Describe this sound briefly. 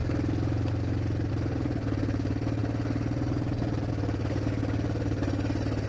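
ATV engine running steadily, with an even drone that barely changes in pitch or loudness.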